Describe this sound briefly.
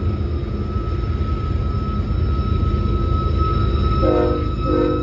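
Diesel freight locomotives in passing.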